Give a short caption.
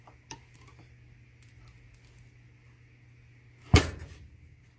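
Soap loaf being handled on a wire soap cutter.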